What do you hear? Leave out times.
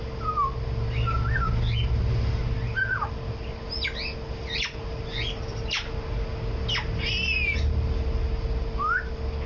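African grey parrot making scattered short whistles that slide up and down in pitch, chirps and sharp clicks.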